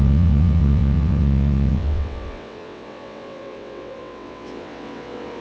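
A steady low mechanical drone from the bagged Audi S4 cuts off abruptly about one and a half seconds in. Afterwards a couple of faint whines fall slowly in pitch.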